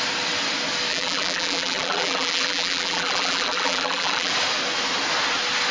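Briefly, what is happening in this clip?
Shot blasting: compressed air driving medium-grit glass media out of a blast nozzle onto a bare car body shell, a loud, steady hiss.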